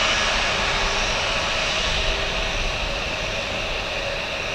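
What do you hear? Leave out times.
Airbus A320's IAE V2500 jet engines running as the airliner rolls along the runway: a steady hiss with a faint hum underneath, slowly getting quieter.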